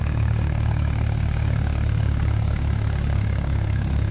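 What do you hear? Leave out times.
Tractor diesel engine running steadily while driving a tractor-mounted combine harvester, with a low, even beat.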